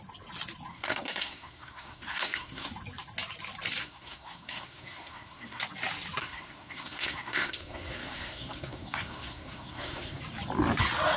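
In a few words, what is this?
rooster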